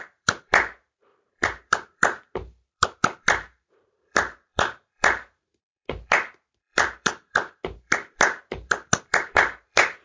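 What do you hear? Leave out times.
Hand claps tapping out a written rhythm in 3/4 time, mixing quarters, eighths, triplets and sixteenths, with a few short gaps for rests, over a steady bass drum beat marking the pulse.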